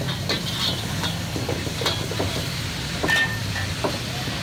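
A metal utensil scraping and clinking against a karahi as food sizzles and hisses in it, with sharp strikes every second or so, the loudest a little past the middle. A steady low rumble runs underneath.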